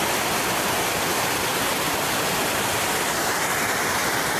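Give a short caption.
A small rocky stream cascading in white water over stones.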